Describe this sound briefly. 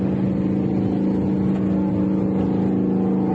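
A fishing boat's engine running steadily, a constant low drone.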